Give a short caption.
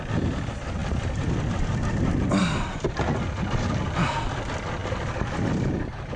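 Boat engine running at idle under steady wind and water noise, with a few short louder rushes of noise.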